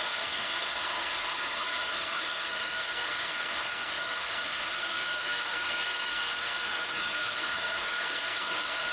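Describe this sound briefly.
DeWalt 611 router on a Lowrider 2 CNC running steadily with a 1/8-inch end mill, cutting through 5 mm plywood as the gantry moves, with the dust extraction running. A constant high whine and rush of air, unbroken throughout.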